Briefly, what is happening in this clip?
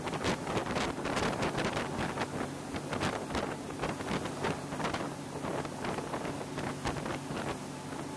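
Motorboat engine running at a steady speed, with wind buffeting the microphone in frequent gusts.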